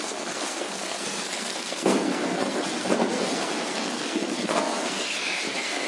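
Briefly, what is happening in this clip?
Many New Year's Eve consumer fireworks going off at once: a dense, steady crackle and popping with sharp bangs throughout.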